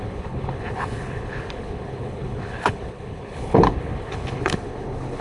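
Handling of a car's sun visor: a sharp click, then a louder thump about a second later, then two more clicks, over a faint steady hum in the cabin.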